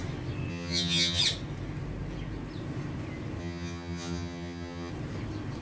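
Alexandrine parakeet giving a quick burst of three or four harsh squawks about a second in, over a steady low background hum.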